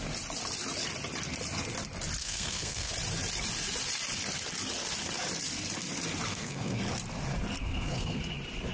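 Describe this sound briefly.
Cattail and reed stems rustling and swishing.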